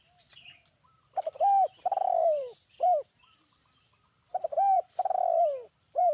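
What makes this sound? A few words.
spotted dove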